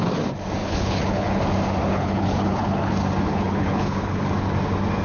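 Inside a car in storm winds: a steady rush of wind and rain against the car over the low, even hum of its engine running.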